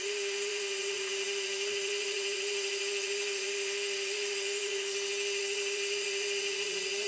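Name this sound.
vacuum pump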